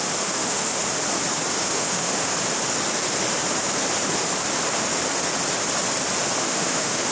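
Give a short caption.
Steady rushing of a small river's fast riffle, its white water tumbling over stones.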